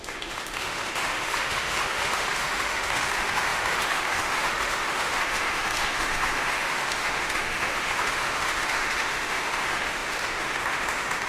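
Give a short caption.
Audience applauding: many people clapping, starting suddenly, holding steady.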